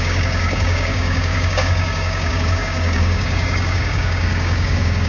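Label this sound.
diesel engine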